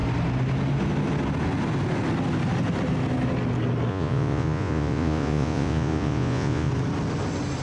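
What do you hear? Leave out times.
V8 engines of performance cars driving past one after another on a city street, among them an Audi RS6 Avant and a Fox-body Ford Mustang GT convertible, the engine notes rising and falling as they go.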